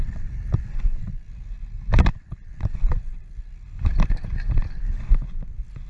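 Mountain bike ridden fast down a dirt and gravel trail: tyres rolling over loose dirt with wind rumbling on the chest-mounted action camera's microphone, and sharp clattering knocks as the bike hits bumps, loudest about two seconds in and again around four seconds.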